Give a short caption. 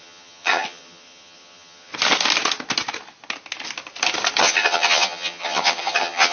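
A popcorn bag rustling as popped popcorn is poured into a small tin pail.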